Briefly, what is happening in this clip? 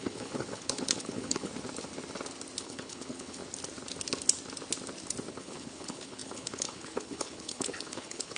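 Wood fire in a fireplace crackling, with many irregular sharp pops and snaps over a low, steady rush of the burning logs.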